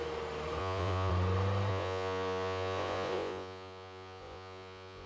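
Mitsubishi Outlander Sport engine running under throttle as the stuck SUV tries to move in deep snow, its pitch wavering, then easing off to a quieter idle about three seconds in.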